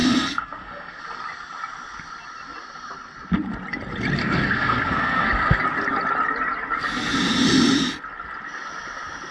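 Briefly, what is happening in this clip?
Scuba diver breathing through a regulator underwater.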